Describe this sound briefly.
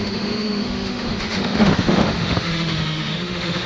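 X550AIOP quadcopter's brushless motors and propellers running in flight, heard from on board as a steady hum with a high whine above it, wavering in pitch as the throttle changes.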